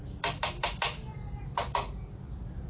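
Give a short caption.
A metal tool tapping the body of a Huina 1753 RC dump truck: sharp, ringing clinks in four quick runs of two to five taps each. The taps test which parts are metal rather than plastic.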